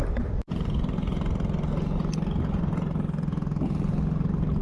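A small engine running steadily at an even speed. It starts abruptly after a brief dropout about half a second in.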